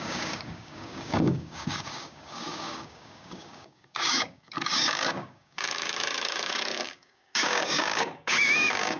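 A wooden fascia board rubbing and knocking as it is pushed into place against the roof edge, with one sharp knock about one and a half seconds in. From about halfway, a power drill drives screws through the board in several short runs that each stop abruptly.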